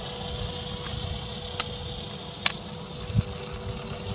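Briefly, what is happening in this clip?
Motor-driven wheel of an erosive machine sweeping over loose sand: a steady hiss and grating of sand under a steady motor hum, with a low rumble and scattered clicks.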